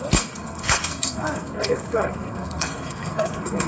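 Two loud steel clashes about half a second apart as armoured fighters exchange blows with their weapons, followed by a few lighter knocks of steel.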